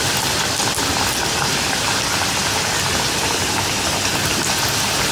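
Hot oil sizzling steadily in a cast-iron kadai as cauliflower pakoda batter deep-fries, with small scattered crackles.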